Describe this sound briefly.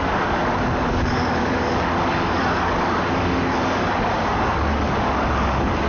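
Airbus A320 jet airliner passing low overhead on final approach and moving away.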